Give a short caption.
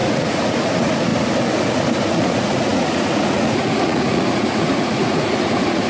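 Waterfall water cascading over rocks in a steady, unbroken rush.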